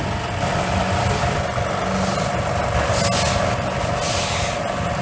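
A machine engine running steadily, with several short bursts of hissing.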